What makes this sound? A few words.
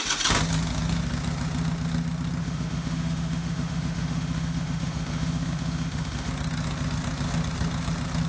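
motorcycle engine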